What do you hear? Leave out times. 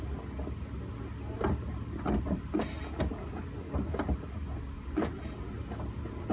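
A few sharp knocks and clicks, spread unevenly, over a steady low hum.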